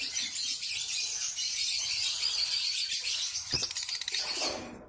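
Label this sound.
lovebird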